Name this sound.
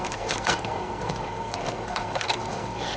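laptop keyboard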